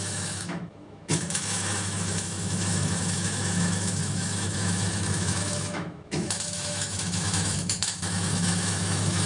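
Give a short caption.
Welding steel with a gun-type wire-feed (MIG) torch.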